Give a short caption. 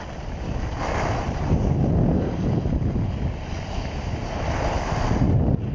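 Wind rushing over a GoPro Hero 3+ microphone during a downhill ski run, mixed with skis scraping over icy, granular snow.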